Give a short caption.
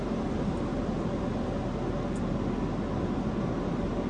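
Conveyor car wash tunnel equipment running steadily: an even rushing noise with a faint steady hum.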